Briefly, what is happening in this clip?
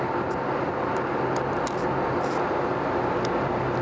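Steady engine-and-water rumble aboard a ferry.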